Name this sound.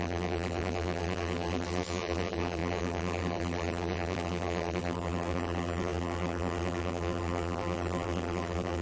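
diesel locomotive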